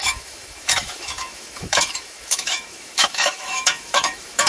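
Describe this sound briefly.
A long-handled metal hoe chopping into dry, stony ground.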